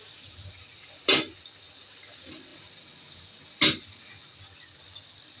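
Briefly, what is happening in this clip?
Beef and chana dal sizzling in a pot while a wooden spatula stirs and scrapes through them, with sharp knocks against the pot.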